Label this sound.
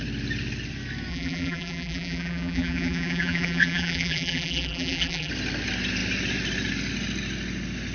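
tank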